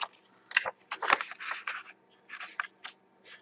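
A folded paper insert being unfolded by hand, crinkling and rustling in many short, irregular crackles.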